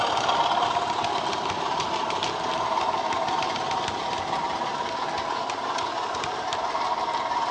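Sound decoder in a Heljan Class 25 model diesel locomotive playing its recorded Sulzer diesel engine under way through the model's small speakers, fading as the train moves away. Occasional light clicks.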